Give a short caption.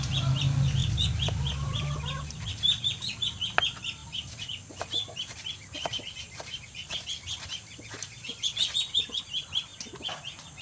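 Chickens clucking and calling again and again, mixed with light ticks of a knife against a plastic cutting board.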